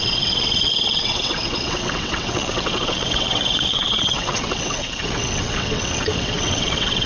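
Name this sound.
insects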